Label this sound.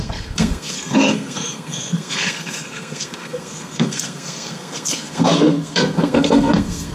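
impact driver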